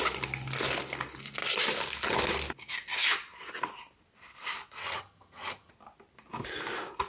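Clear plastic shrink wrap crackling as it is torn and crumpled off a small cardboard box, in a run of sharp crackles loudest about one and a half seconds in. After that come a few faint scrapes as the inner tray slides out of its cardboard sleeve.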